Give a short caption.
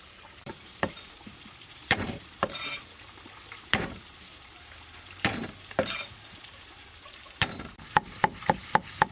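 Kitchen knife chopping on a thick wooden chopping block.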